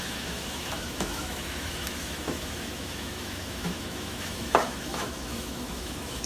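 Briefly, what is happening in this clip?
Callaloo with bell peppers and onions sizzling steadily in a frying pan as it cooks down.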